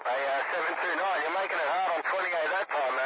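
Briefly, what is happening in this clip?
Men's voices coming in over a two-way radio receiver, thin and band-limited.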